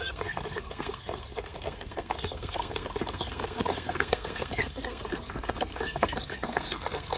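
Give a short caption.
A basinful of ducklings peeping constantly in many overlapping short calls, with the patter and scrabble of their feet on the plastic basin.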